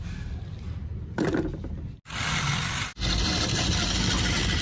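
A single plastic clack about a second in, then a toy RC truck's small electric motor and gears whirring steadily, growing louder.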